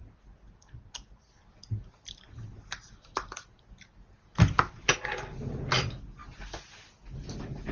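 A person eating ice cream with a spoon: mouth and chewing sounds with small sharp clicks. About four and a half seconds in, a loud thump and rustling as she moves about right by the microphone.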